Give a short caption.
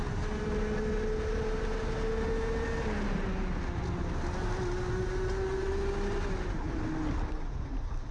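Rotax Max Senior 125cc two-stroke single-cylinder kart engine at racing speed, heard onboard: the engine note climbs along the straights and falls sharply when the driver lifts for corners.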